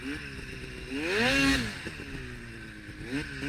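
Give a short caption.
A new Arctic Cat Mountain Cat 8000 snowmobile's two-stroke twin engine, revving up and dropping back over and over as the throttle is worked in deep snow.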